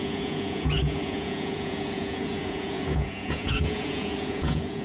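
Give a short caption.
Kärcher WD 6 P wet/dry vacuum running steadily, its motor tone dipping and rising slightly as the nozzle takes up debris. Crumpled tissues and plastic wrap crackle and rattle as they are sucked into the hose, in many short clicks.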